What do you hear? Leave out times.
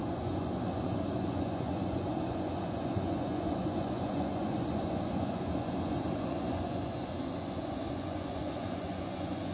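CFM56 jet engines of a Boeing 737 business jet taxiing close by: a loud steady rush with a high whine that slowly drops in pitch.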